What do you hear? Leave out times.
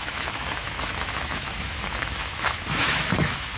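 Light rain falling, with scattered separate drops ticking.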